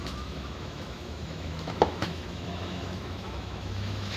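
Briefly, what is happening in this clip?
Kenikir leaves in coconut liquid simmering in an aluminium wok over a wood-fired stove, with a steady low hiss.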